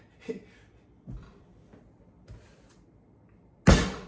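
A single sharp knock near the end that rings briefly, as a hand comes down on a stainless steel pail on the kitchen counter.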